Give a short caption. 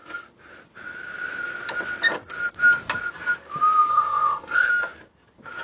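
Screwdriver levering and scraping at rusted exhaust bolts, with short high squeaks of metal on metal and a few clicks.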